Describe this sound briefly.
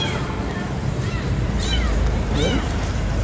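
A newborn kitten crying.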